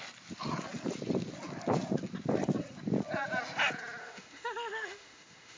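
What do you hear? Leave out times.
People laughing in short wobbling bursts and calling out, with a few loud low rumbling bursts of noise.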